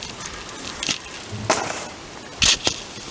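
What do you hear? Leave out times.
Handling of a carp rod and reel: scattered sharp clicks and knocks.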